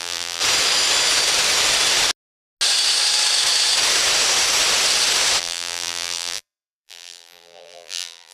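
Handheld electric tile cutter with a diamond blade cutting a ceramic tile: a loud, steady grinding hiss in two long stretches, each cut off abruptly. Fainter, uneven handling sounds with a few clicks follow in the last couple of seconds.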